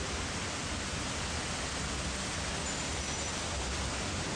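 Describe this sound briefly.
Steady outdoor street ambience.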